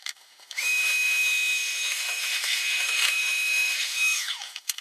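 Shop vacuum motor running with a steady high whine. It is switched off and winds down right at the start, starts up again about half a second in, and is switched off and winds down again near the end. A few light clicks follow.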